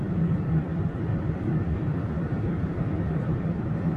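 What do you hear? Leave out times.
Steady road and tyre noise of a car cruising at highway speed, heard from inside the cabin as an even low drone.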